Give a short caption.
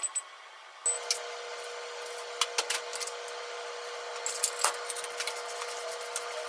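Kitchen handling sounds: chopsticks clinking against a small glass bowl while stirring.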